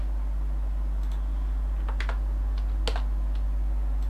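About five scattered, sharp clicks from computer keys and mouse as text is selected and reformatted, the loudest one about three seconds in, over a steady low electrical hum.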